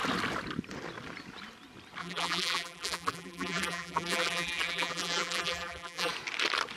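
Water splashing and lapping at the shoreline as a hooked fish is pulled through the shallows, then irregular crunching and rustling from about one and a half seconds in as the fish and feeder are dragged onto the sand and handled on the pebbly beach.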